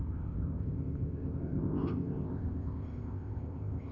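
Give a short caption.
A steady low droning hum, with short bird chirps now and then.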